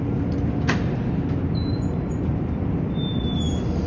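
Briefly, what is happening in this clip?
Steady low rumble of city street traffic.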